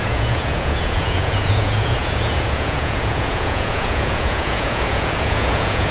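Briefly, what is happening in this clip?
Outdoor hush of a large crowd keeping a minute of silence: no voices, only a steady low rumble of wind on the microphone and leaves rustling in the trees.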